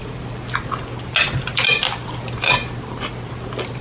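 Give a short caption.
A person chewing crisp raw cucumber slices close to the microphone, with scattered crunches and a few sharp clicks of wooden chopsticks against a glass plate, over a low steady hum.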